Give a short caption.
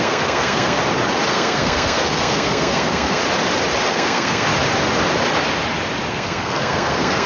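Small ocean waves breaking and washing up a sandy beach.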